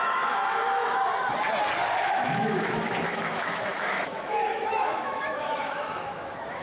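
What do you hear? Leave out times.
Basketball being dribbled on a hardwood court during play, the bounces echoing in a large gym. Voices in the hall run under it.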